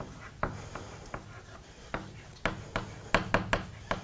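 Chalk writing on a blackboard: a run of short taps and scratches, sparse at first and quicker in the second half.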